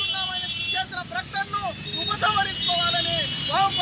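A man speaking loudly and forcefully, with steady low background noise underneath.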